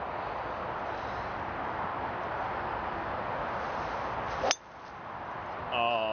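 A golf club striking a teed ball: one sharp crack about three-quarters of the way in, the loudest sound, over a steady rush of wind noise that drops away right after the strike.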